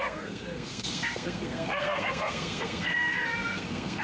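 A short laugh, then scattered animal calls.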